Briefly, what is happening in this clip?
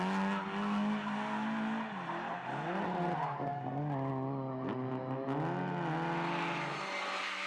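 Rally car engine revving hard, its pitch rising and falling through gear changes.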